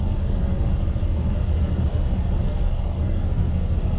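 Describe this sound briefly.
Truck engine running steadily at cruising speed, heard from inside the cab, with tyre and road noise on a wet road: a constant deep drone that does not change.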